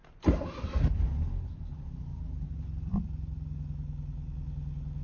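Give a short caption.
A few clicks.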